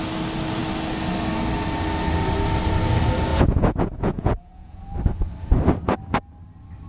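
Alstom Citadis Spirit light-rail train of the O-Train Confederation Line running, heard from inside: steady rolling noise with a motor whine. A little past halfway the rolling hiss drops away, and a run of loud clacks and knocks follows while a whine slowly rises in pitch.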